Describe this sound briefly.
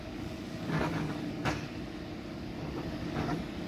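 Hand hammer striking steel parts of a forklift steering axle.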